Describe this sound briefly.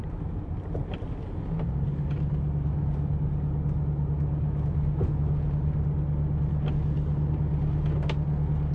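Road noise inside a Lexus LS 400 on the move.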